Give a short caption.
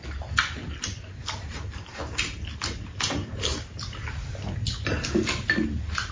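Spoons and chopsticks clicking and scraping against ceramic bowls as two people eat soup, with slurping and chewing noises between the clicks.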